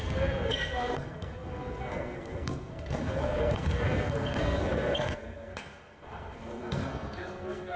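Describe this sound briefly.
Volleyballs being hit and players' feet landing on a sports-hall floor, heard as repeated short knocks and thuds, with indistinct voices in the hall.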